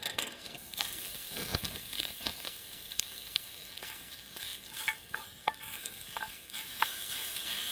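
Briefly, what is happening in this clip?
Raw shrimp sizzling in a small frying pan over a wood campfire, with sharp crackles and snaps from the burning wood.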